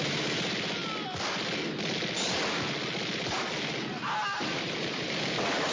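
Sustained rapid gunfire and battle noise from a science-fiction film's futuristic weapons, dense and unbroken, with a few short whistling glides in pitch about a second and three and a half seconds in.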